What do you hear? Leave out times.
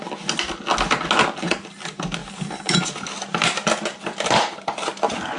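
Light plastic clicks and clatter of a 1/10 RC buggy being handled, its body shell pressed onto the chassis.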